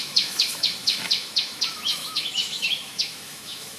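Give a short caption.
Birds calling outdoors over a faint hiss.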